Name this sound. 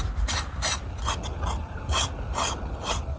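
knife scraping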